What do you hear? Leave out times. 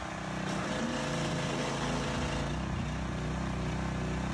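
A small engine running steadily and loudly.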